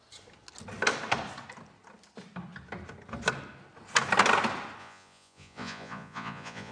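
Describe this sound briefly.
Black plastic ICF webs for a Nudura One Series form being slid down into the slots of a foam panel and plywood form board.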